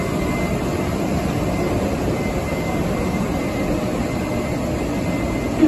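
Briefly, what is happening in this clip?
Electric-locomotive-hauled passenger train rolling slowly past a platform in an underground station, with a steady rumble of wheels on rail that fades gradually. A faint steady high tone runs through it, and a few louder clunks come from the wheels and cars.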